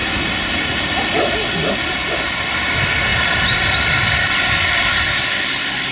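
Steady, distant mechanical drone from an engine over a low rumble, with a few faint wavering calls in the first half.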